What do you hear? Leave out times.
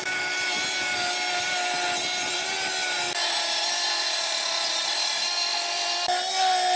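Electric angle grinder with a diamond disc cutting ceramic tile: a steady motor whine that sags in pitch as the disc bites, over a loud grating cut noise. The cutting is broken by a few short pauses between passes.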